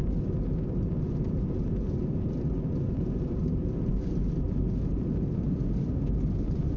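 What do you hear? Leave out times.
Jet airliner engines running, a loud steady rumble with a faint steady whine over it.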